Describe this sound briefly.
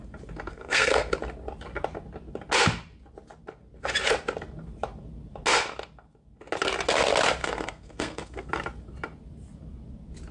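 Plastic dinosaur toy ball gun being cocked and fired.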